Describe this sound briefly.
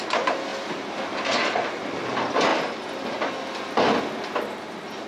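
Genesis hydraulic shear on an excavator working a pile of scrap structural steel: irregular metal clanks, bangs and scrapes as the jaws grab, shift and bite the steel, over the steady hum of the machine.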